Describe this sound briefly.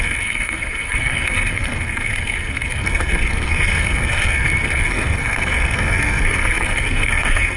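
Steady low rumble of wind buffeting a chest-mounted GoPro.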